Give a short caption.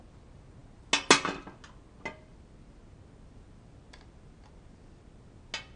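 A metal multi-tool and a fixed-blade knife handled and set down on a hard tabletop: a few separate clacks and clinks.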